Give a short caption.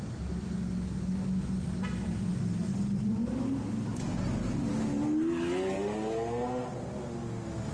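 Lamborghini Aventador's V12 engine rumbling as the car drives past.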